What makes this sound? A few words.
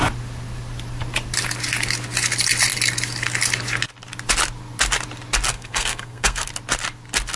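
film crackle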